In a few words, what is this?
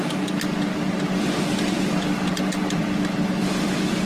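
machine hum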